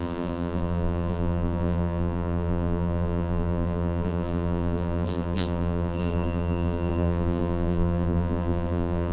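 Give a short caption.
Dublin Bus GT-class bus heard from inside while under way: its diesel engine runs and shifts in pitch as the bus pulls along, with scattered rattles and clicks from the cabin fittings.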